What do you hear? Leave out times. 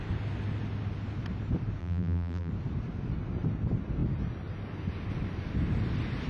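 Wind blowing on the camcorder microphone, mixed with the steady wash of ocean surf.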